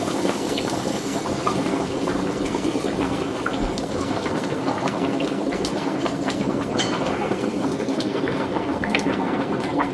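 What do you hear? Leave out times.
A large pan of cassava leaf soup boiling hard, with steady bubbling and many small pops as the liquid is cooked down to boil off its water.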